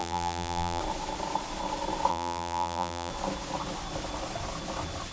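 Kombucha trickling in a thin stream from a glass jar's spigot into a cup, a steady pouring sound that stops shortly before the end.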